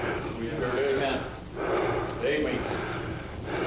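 A pause in loud speech: two short, faint voice sounds, about a second in and again about two and a half seconds in, over quiet room tone.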